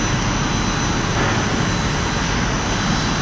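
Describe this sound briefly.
Steady machinery noise of a factory floor with belt conveyors running, and a thin high whine held throughout.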